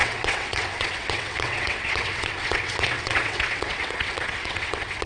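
Audience applauding, with one pair of hands close by standing out in sharp, regular claps about three a second over the crowd's clapping. The applause dies down near the end.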